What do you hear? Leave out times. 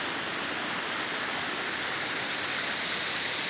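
Rushing water of a small waterfall and stream cascading over rocks into a pool.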